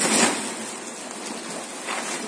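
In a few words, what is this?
rustling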